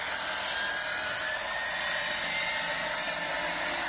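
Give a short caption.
Large-blade Skilsaw circular saw (a 'bigfoot' beam saw) ripping a wood beam lengthwise, its motor whining steadily under load as the blade cuts through the timber.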